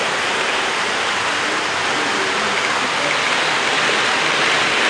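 Steady, even rushing noise of a model railway layout room, with N-gauge trains running on the track.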